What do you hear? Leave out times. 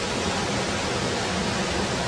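Loud, steady hissing rush of noise with no clear pitch or rhythm.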